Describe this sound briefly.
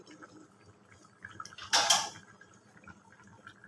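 A spoon knocking and scraping against a metal pan while stirring a simmering curry.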